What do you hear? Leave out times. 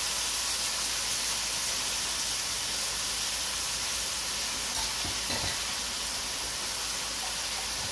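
Sliced onions frying in hot oil in an aluminium pot, a steady sizzle.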